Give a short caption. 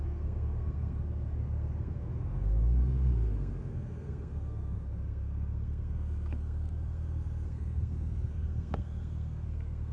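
Porsche 996 Turbo's twin-turbo flat-six idling steadily, heard from inside the cabin.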